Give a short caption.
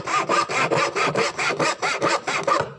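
Flat metal file rasping across a small wooden knife-handle piece. It goes in runs of quick back-and-forth strokes broken by short pauses.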